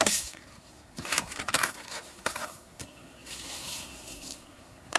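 Coarse potting grit clattering and rattling as handfuls of it are picked through and scooped up. There are several short bursts of clicking, with a brief scraping hiss in the middle.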